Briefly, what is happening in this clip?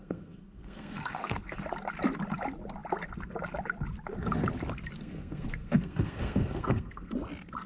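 Irregular splashing in water with scattered knocks and clicks.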